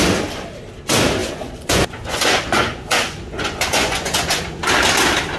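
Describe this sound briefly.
Wooden slats and corrugated metal sheeting being pulled apart and knocked loose with a long-handled tool during demolition of a stall.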